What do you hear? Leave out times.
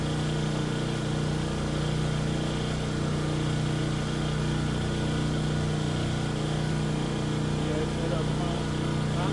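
Westinghouse 14,500-watt portable generator running steadily at constant speed, a continuous engine drone with a steady hum.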